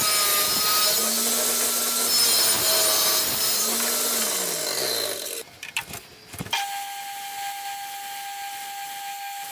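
Table saw cutting through a knife's old wooden handle scales, loud for about six seconds, the motor's hum falling in pitch near the end. Then a belt grinder runs with a steady, quieter whine from about six and a half seconds in.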